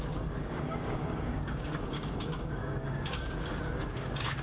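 In-cabin sound of a Subaru Impreza WRX STI R4 rally car at full stage pace: the turbocharged flat-four engine running hard under load. Stones, ice and snow clatter against the underbody and wheel arches, about two seconds in and again from about three seconds on.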